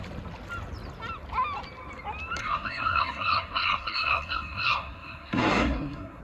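A gull calling: a fast run of about a dozen short, arched, yelping notes, about three a second, then a brief rush of noise near the end.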